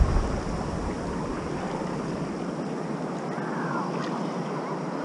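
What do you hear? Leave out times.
Small ocean waves washing and water sloshing around a camera held at the waterline, with wind rumbling on the microphone. Several waves surge through.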